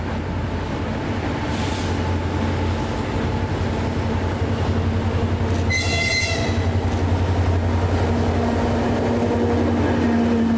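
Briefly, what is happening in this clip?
Freight train passing close by. A low steady drone from the locomotive is heard as it approaches.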